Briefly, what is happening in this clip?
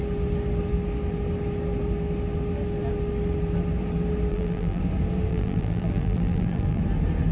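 Airbus A320 jet engines heard from inside the cabin over the wing: a steady idle whine over a low rumble.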